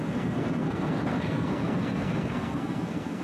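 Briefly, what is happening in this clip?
A car engine running as the car drives up, its rumble swelling and easing a few times.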